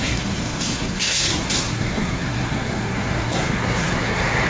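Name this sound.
plastic bag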